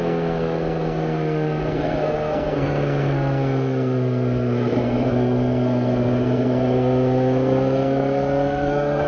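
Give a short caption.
Honda CBR1000RR-R Fireblade SP's inline-four engine heard from on board the moving bike. Its pitch rises and falls as the throttle is opened and rolled off.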